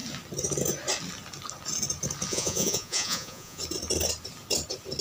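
Scissors snipping through folded cotton lining cloth: a run of faint, irregular short snips as the blouse back piece is cut out along chalk lines.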